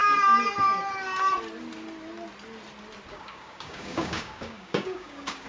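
A long, drawn-out high-pitched cry lasting about two seconds, holding nearly one pitch and sinking at the end, followed by quieter sounds and a few light knocks and rustles.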